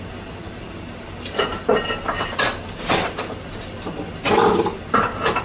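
Kitchen dishes and utensils clinking and clattering: a string of sharp clinks with a short ringing tone, starting about one and a half seconds in and coming in two clusters, over a faint steady hiss.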